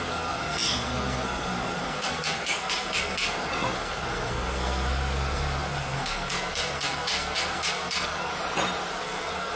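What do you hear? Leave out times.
Metal lathe running steadily while its cutting tool machines the combustion dome of a motorcycle cylinder head.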